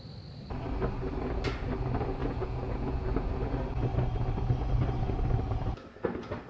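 Fire burning in a glass-walled fireplace: a steady low rumble with small crackles that cuts off about five and a half seconds in. Then come quieter scattered clicks and a single sharp knock near the end.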